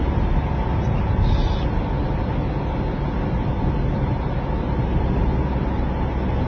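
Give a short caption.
Car driving at a steady speed heard from inside the cabin: a low, even rumble of engine and road noise with no change throughout.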